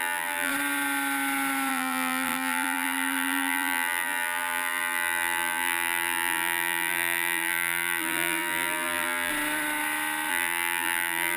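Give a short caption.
Sport motorcycle engine running hard at high revs at highway speed.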